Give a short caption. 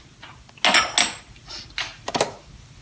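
Irregular clicks and knocks from handling a stand mixer: its tilt head is lowered over the stainless steel bowl with the beater set in the flour. The mixer's motor is not running.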